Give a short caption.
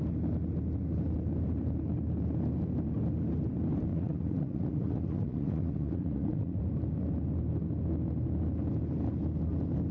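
Steady, loud cabin noise of a Boeing 737-800 in its climb after takeoff: the deep, even rumble of its CFM56-7B turbofan engines and the rushing airflow, heard from a seat over the wing.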